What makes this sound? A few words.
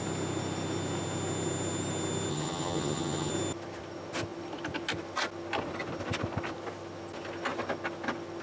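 power supply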